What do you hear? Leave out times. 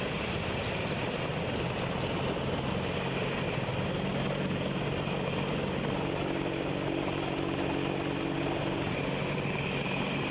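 AH-64 Apache attack helicopter running on the ground, its turbine engines and turning rotor making a steady noise that changes character at each cut in the footage.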